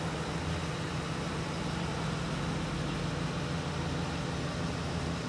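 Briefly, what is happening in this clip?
Ford utility-body truck's engine idling steadily, a low even hum that doesn't change.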